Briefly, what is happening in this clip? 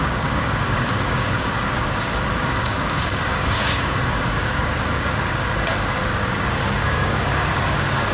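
Steady hum of a BEE B23 vacuum ironing table's suction fan.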